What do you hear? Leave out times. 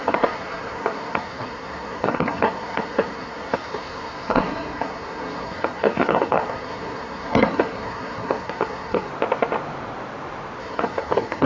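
Fireworks show: aerial shells bursting in rapid clusters of sharp pops and crackles, with a few louder single bangs standing out.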